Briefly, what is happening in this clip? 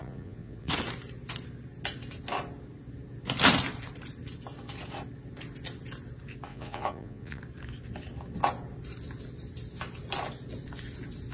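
Saltine crackers being set down one at a time on a metal baking sheet.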